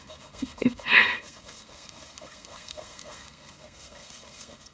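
Fingertips rubbing lustre wax onto a matte-board journal cover: a few short soft scuffs in the first second and a half, then only faint quiet rubbing.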